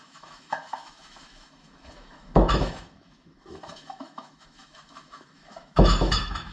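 Spice shaker shaken over meat: faint rattling of the dry rub inside, with two loud, brief rattling shakes about two and a half and five and a half seconds in.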